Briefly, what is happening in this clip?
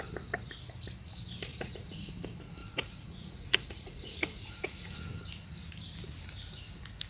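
Insects chirping steadily, a dense overlapping chorus of high, repeated chirps, with scattered light clicks.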